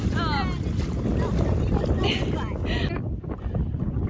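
Wind buffeting the phone's microphone, a steady low rumble throughout. About half a second in comes a short series of high, falling voice-like sounds, with two brief high squeaks later on.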